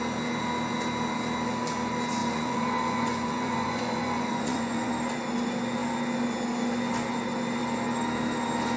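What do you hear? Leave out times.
Ankarsrum Assistent stand mixer running steadily with a low hum while its dough hook kneads bread dough in the turning steel bowl.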